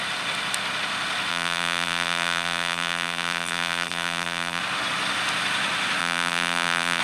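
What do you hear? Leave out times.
John Deere 6R 215 tractor's six-cylinder diesel engine running steadily under load as it pulls a five-furrow plough through the soil, growing gradually louder as the tractor draws nearer.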